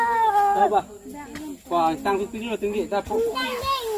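Young children's high-pitched voices: one long drawn-out call in the first second, then quick, choppy chatter.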